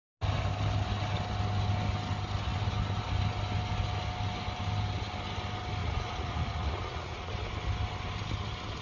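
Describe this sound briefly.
Agco Allis 9785 tractor engine running steadily as it pulls a 16-row corn planter, with a low hum.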